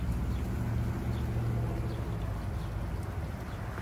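A steady low engine hum, like a motor idling, strongest for the first two seconds and easing off after.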